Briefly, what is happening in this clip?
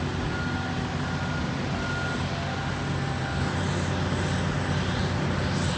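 Steady drone of machinery on an airport apron: aircraft and ground service vehicles such as a diesel ground power unit running continuously, with a constant low hum.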